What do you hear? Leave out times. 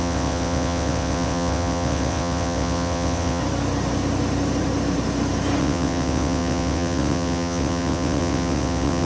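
2008 VW Crafter's diesel engine idling, heard inside the cab as a steady hum and hiss.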